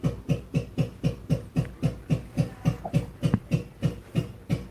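Steady rhythmic knocking, about four knocks a second, each a short click with a brief low thump that falls in pitch.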